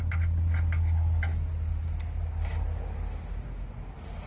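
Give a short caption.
Scattered light metallic clicks and taps of small fittings and a worklight being handled in a car's front motor compartment, over a steady low hum.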